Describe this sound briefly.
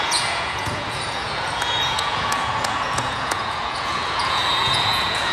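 Busy indoor volleyball hall during a rally: sharp ball contacts and bounces from this and neighbouring courts over a constant wash of voices, with a few high squeaks.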